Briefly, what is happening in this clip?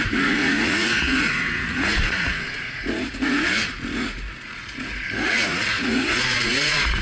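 KTM 250 XC two-stroke dirt bike engine being ridden hard, its pitch rising and falling over and over as the throttle is worked.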